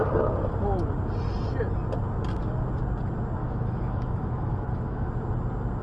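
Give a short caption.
Steady road and engine drone inside a moving vehicle's cab.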